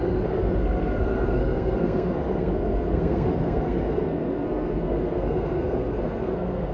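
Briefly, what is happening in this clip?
New York City Subway C train running through the station: a loud, steady rail rumble.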